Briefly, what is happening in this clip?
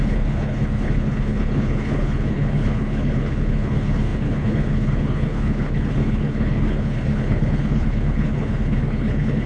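Tractor engine and a PTO-driven Kuhn Primor straw chopper running together at a steady speed, a constant drone with a faint high whine, heard from inside the tractor cab.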